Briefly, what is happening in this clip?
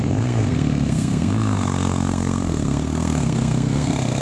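Yamaha YZ 125 two-stroke dirt bike engine revving up and down under load as it climbs a steep rocky trail.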